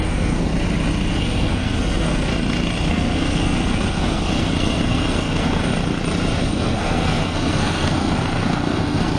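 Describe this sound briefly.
Helicopters' rotors and turbine engines running loud and steady as one helicopter comes down to land beside another on the ground, its downwash raising dust.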